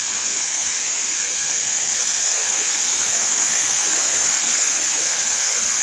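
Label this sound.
hiss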